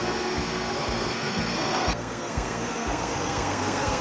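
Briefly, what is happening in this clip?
Cordless drill-driver running as it bores a pilot hole with a wood drill bit into white laminated board.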